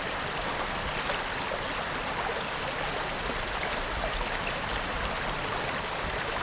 Schleiden, Deutschland - Bach östlich von Vogelsang / Brook east of Vogelsang
Unterhalb von Vogelsang plätschert ein Bach. / Below Vogelsang a rippling brook.
Schleiden, Germany, 23 February 2014